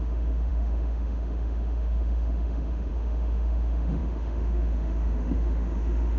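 A vehicle's steady low rumble, running evenly without speech over it.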